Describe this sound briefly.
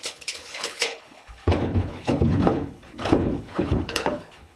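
Wood knocking and scraping on wood as a pine shelf board is handled and fitted into a wooden base cabinet.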